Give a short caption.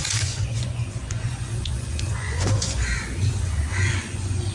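Paper diary pages being handled and turned, with crisp rustles and sharp clicks, over a steady low hum. A few faint animal calls sound in the background.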